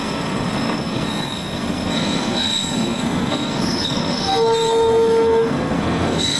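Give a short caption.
Freight train of bogie tank wagons rolling past: a steady rumble and clatter of wheels on rail.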